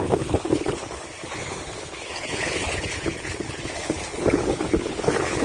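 Wind blowing across the microphone: a low, rumbling rush that rises and falls in gusts.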